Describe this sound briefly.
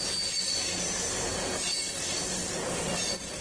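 Loaded CN grain train of covered hopper cars rolling past, steel wheels rumbling and clacking on the rails, with wheel squeal on curved track that comes and goes as high thin tones.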